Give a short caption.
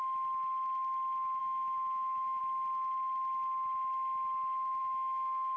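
NOAA Weather Radio 1050 Hz warning alarm tone.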